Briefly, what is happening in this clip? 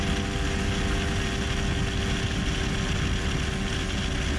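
1966 Lambretta SX scooter with a 225 Mugello two-stroke single-cylinder engine running at a steady cruising speed.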